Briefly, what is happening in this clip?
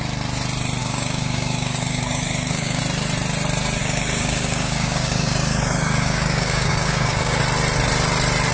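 Petrol walk-behind cultivator (motoblock) with a single-cylinder engine running under load while its tines churn through garden soil: a steady engine drone that grows gradually louder.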